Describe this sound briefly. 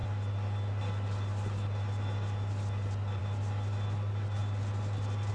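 A machine's steady drone: a strong low hum with an even whooshing hiss over it, unchanging in level.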